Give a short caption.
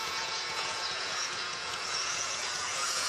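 Radio-controlled off-road buggies running on a dirt track: a steady, even whir with no clear pitch.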